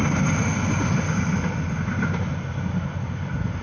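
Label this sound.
train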